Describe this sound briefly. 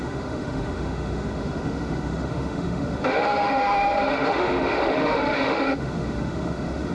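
Steady engine and tyre noise of a car driving on a highway, heard from inside the car.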